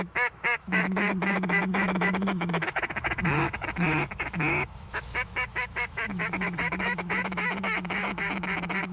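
Mallards quacking and chattering in a dense, rapid run of calls. A steady low hum underneath breaks off twice, and a few drawn-out, falling quacks come near the middle.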